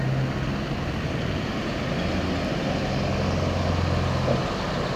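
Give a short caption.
Scania R730 16-litre V8 diesel with an open, empty-pipe exhaust, running very loud under way.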